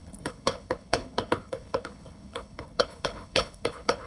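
Metal spoon stirring a thick icing-sugar glaze in a ceramic bowl, clinking against the bowl's sides in a quick, even run of about four taps a second.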